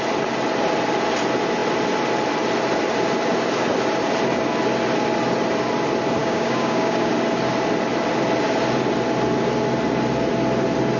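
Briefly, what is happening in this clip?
Passenger shuttle boat's engines running steadily under way, a constant drone with a few steady hum tones over a dense rush of noise.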